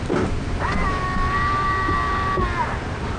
Soundscapes > Other
Car Volvo XC40 Ext unlock lock Zoom H1n